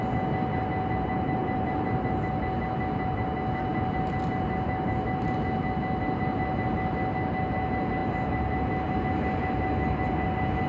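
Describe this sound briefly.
Dutch level-crossing warning bell ringing as one steady, unbroken tone while the barriers lower, over a steady rushing noise.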